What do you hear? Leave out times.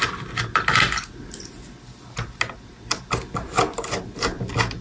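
Small screwdriver working the heatsink screws on a laptop motherboard: irregular clusters of light clicks, ticks and taps of the tool and screws on metal and board, with short pauses between.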